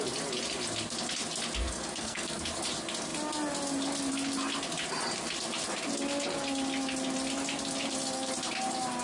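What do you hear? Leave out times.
Water running steadily from an outdoor tap and splashing into a basin below, with hands rinsing a small dish in the stream.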